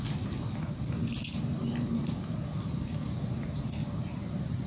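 Soft scattered crackles and clicks of pomelo being peeled and eaten by hand, with one sharper crackle about a second in, over a faint steady background.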